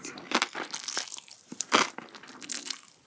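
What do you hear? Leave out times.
Crunchy food bitten and chewed close to the microphone: a dense run of sharp, crisp crunches.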